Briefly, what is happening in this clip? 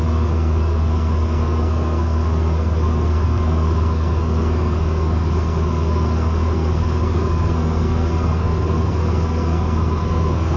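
Cessna 172's piston engine and propeller droning steadily at pattern power, about 2,100 RPM, in level flight, heard from inside the cabin.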